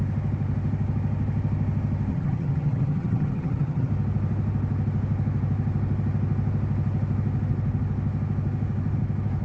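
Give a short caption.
A work boat's engine running steadily with a deep, even drone, heard from on deck.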